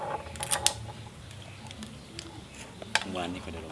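Sharp clicks and knocks of a container being handled on a table, the loudest about a second in and again after three seconds, with a short stretch of a voice near the end.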